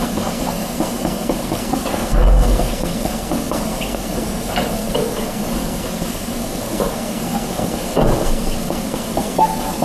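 Pencil scratching on paper in short, light strokes as small pine trees are drawn, with a dull thump about two seconds in and another near the end.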